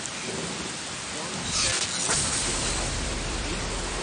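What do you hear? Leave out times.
Steady rain with thunder.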